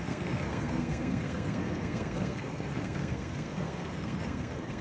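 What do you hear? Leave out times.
Model train running on the layout's track: a steady rumble of wheels on rail and its small electric motor.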